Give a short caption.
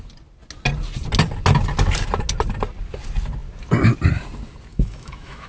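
Irregular clicks, knocks and light metallic clinks of close handling noise.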